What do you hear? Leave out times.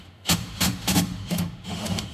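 Hand socket ratchet clicking in quick runs while working the bolts of a Thermo King condenser fan motor, two longer bursts with a few single metal knocks between, over a steady low hum.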